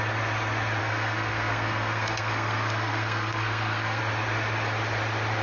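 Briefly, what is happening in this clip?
BMW E90 electric radiator cooling fan running steadily with a low drone, with the car switched off and the engine cold (about 32 °C). The mechanic traces this run-on to the engine computer reading 95 °C coolant temperature on the cold engine.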